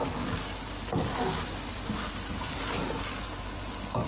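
Wooden spoon stirring rice and vegetables in a stainless steel pot, over a steady sizzle of the rice frying in oil. Two sharp knocks cut through, about a second in and near the end.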